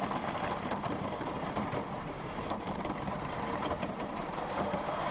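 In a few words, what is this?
roller coaster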